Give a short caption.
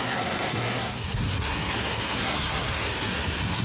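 Small waves washing onto a sandy beach, with wind blowing on the microphone.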